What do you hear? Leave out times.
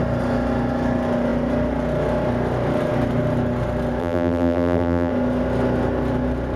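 Tugboat's diesel engine running steadily under way, a constant-pitch drone heard from aboard, over the rush of churning water.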